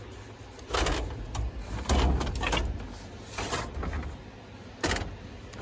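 Wooden furniture knocking and scraping as it is shifted and stepped on in a truck bed. There are about five heavy knocks and scrapes, the loudest about two seconds in, over a low rumble.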